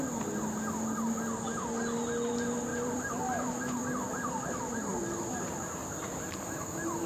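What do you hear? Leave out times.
Steady high-pitched chorus of insects, crickets or similar, with a distant emergency-vehicle siren wailing, its pitch slowly rising and holding.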